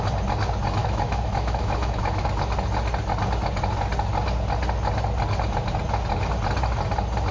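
Cammed LS V8 of a fifth-generation Chevrolet Camaro idling steadily through its dual exhaust, shortly after its first startup; the headers are no longer leaking.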